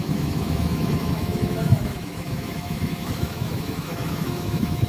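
An engine running steadily, with men's voices talking over it and a single sharp click about two seconds in.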